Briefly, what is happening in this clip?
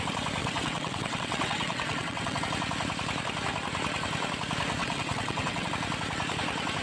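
Diesel engine driving a large circular sawmill blade, running steadily.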